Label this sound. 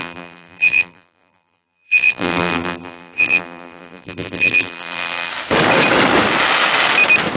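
fireworks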